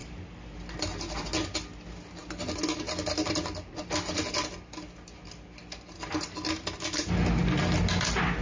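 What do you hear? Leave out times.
Scattered light clicks and scrapes of a plastic strip and a metal pop-up stopper in a bathroom sink drain, as the strip is worked down the drain to snag hair.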